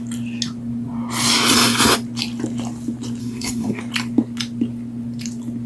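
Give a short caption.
Close-miked eating of bibim-myeon, cold spicy mixed noodles.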